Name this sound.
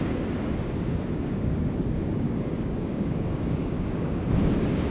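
ocean surf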